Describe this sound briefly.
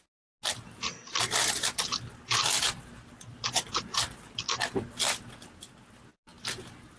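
A Megaminx puzzle being turned quickly by hand: irregular runs of short plastic clicks and scrapes as its faces are twisted.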